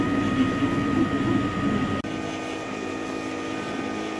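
Ultimaker 3D printer running a print: fans and stepper motors whirring with a few steady tones as the print head moves. About two seconds in the sound cuts to a steadier, more even hum.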